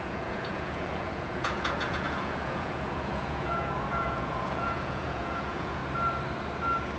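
Airport ground-support vehicle engine running steadily, with a brief metallic clatter about one and a half seconds in. From about halfway, a high warning beeper sounds at regular intervals, the reversing or motion alarm of the vehicle.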